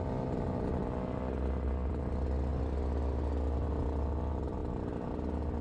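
Gas pole saw's small two-stroke engine idling steadily, waiting to cut a tree limb.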